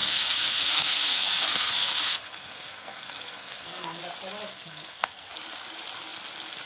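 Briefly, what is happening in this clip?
Chicken pieces deep-frying in hot oil in an aluminium pan, sizzling steadily, with a few clinks of a steel spoon stirring.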